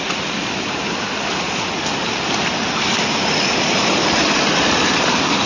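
Rushing water of a waterfall: a steady, even hiss that grows a little louder about halfway through.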